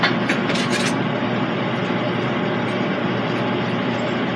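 Pizza cutter wheel rolling and scraping across a baked pizza crust and the cardboard box under it, with a few light clicks in the first second over a steady background hiss.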